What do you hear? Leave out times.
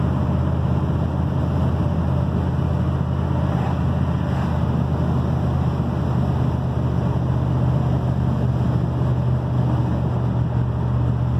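Pickup truck's engine and road noise heard inside the cab while driving, a steady low drone with one short break where the sound cuts out for an instant.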